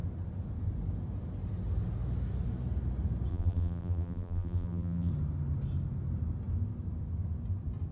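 Car driving, heard from inside the cabin: a steady low rumble of engine and road noise that cuts in suddenly at the start.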